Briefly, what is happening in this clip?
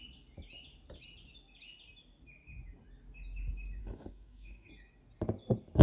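Hand-embroidery needle punching through linen stretched taut in a hoop.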